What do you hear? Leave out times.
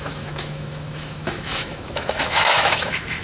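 Plastic construction-toy bricks and Technic-style parts being handled and pressed together, making sharp clicks and short rattles. There are a few clicks.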